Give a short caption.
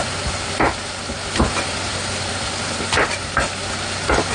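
Food sizzling steadily in a pan while a utensil stirs it, with about nine sharp knocks of the spoon against the pot at irregular intervals.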